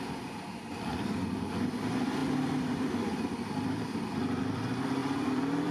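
Off-road vehicle engine revving, its pitch rising and falling several times and climbing again near the end.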